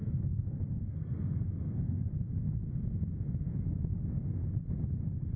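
Steady low wind rumble over the camera microphone of a moving motorcycle, blended with the bike's running noise.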